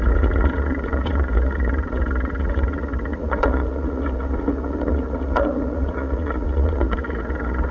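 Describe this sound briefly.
Riding a bicycle over brick paving, heard through a camera on the moving bike: a steady low rumble of wind and road vibration, with sharp clicks and rattles now and then.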